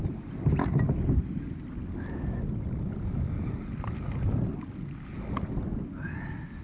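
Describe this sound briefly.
Wind buffeting the microphone over waves lapping at a fishing kayak's hull, a steady low rush with a few light clicks and knocks.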